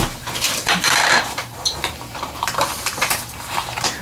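A small plastic toy can being twisted and pried open by hand: a sharp click just after the start, a louder snap and crinkle about a second in as the lid comes off, then light clicks and rustling as the wrapped packet inside is handled.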